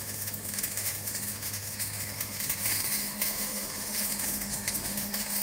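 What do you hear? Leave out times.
Breaded pork chops frying slowly in a cast iron pan: a faint, steady sizzle and crackle over a low steady hum.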